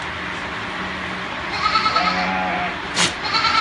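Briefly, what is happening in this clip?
A goat bleating.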